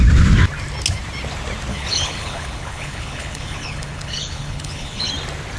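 A low rumbling noise cuts off abruptly under a second in. It leaves quiet outdoor ambience with a few faint, short bird chirps.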